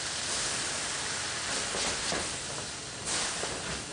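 Red wine hitting a hot sauté pan of browned vegetables and tomato paste, sizzling with a steady hiss as it deglazes the pan. There is a sharp click a little past halfway, and the hiss swells near the end.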